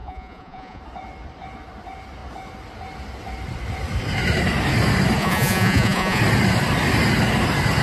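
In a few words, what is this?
train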